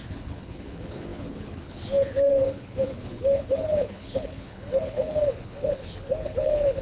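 A dove cooing: a series of short coo notes, some rising and falling in an arch, starting about one and a half seconds in, with faint high chirps of small birds.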